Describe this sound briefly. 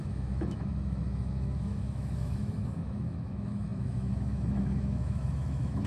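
Hidromek HMK 310 LC crawler excavator's diesel engine running loud under hydraulic load as the machine travels and digs.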